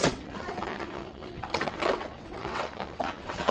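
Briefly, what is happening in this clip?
Cardboard box of single-serve guacamole cups being handled and opened: packaging rustling and crackling.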